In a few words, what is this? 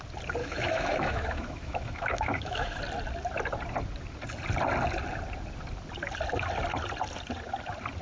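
kayak paddling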